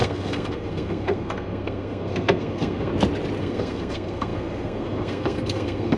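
Boat engine idling steadily, with scattered light clicks and knocks of gear handled on the deck, two of them sharper a little past the middle.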